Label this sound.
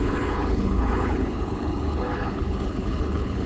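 truck engine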